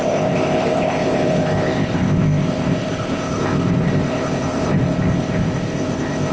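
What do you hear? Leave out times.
Helicopter in flight heard from inside the cabin.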